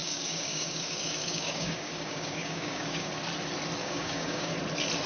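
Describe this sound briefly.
Water running from a kitchen faucet's pull-out sprayer onto cherry tomatoes in a stainless steel colander: a steady rush of running water that shifts a little as the stream moves over the fruit.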